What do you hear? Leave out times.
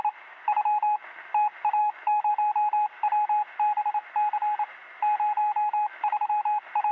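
Morse code: a single steady tone keyed on and off in irregular groups of short and long beeps, as from a radio, over a faint hiss.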